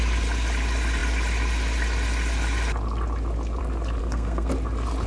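Marinated chicken sizzling in hot oil in a steel pot, a dense steady hiss. About three seconds in it cuts to a quieter bubbling of the simmering masala gravy, with a few light clicks.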